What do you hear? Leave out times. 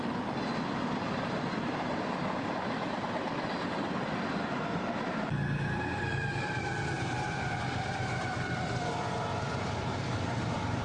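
Freight cars rolling past with a steady rumble and clickety-clack of wheels over the rail joints.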